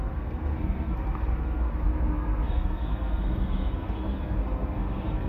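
Steady low rumbling background noise, even in level throughout, with no speech.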